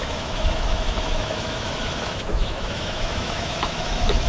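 Wind rumbling on the microphone over a steady hiss, with a faint steady hum and two light clicks near the end.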